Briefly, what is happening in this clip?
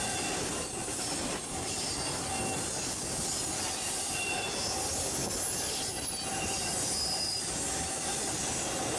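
Intermodal freight cars with stacked containers rolling past on steel rails: a steady loud rumble and clatter of wheels.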